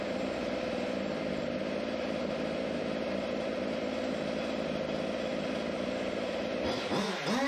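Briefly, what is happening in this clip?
Small two-stroke Zenoah G300PUM engine of a water-cooled Goped Sport running steadily on a newly fitted WT-668 carburetor being tuned.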